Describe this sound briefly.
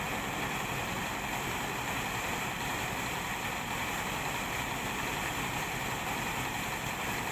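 Single-cylinder diesel engine of a mobile rice huller, just hand-crank started, idling.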